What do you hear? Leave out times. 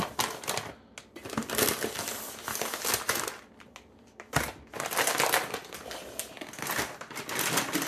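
Plastic food packaging rustling and crinkling as it is handled and opened, in irregular bursts with short pauses, among light clatter of kitchen items being moved about.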